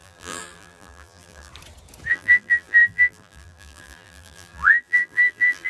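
Whistled commands to the sheepdogs: a string of five short, high pips at one pitch, then near the end a quick rising note followed by another run of pips.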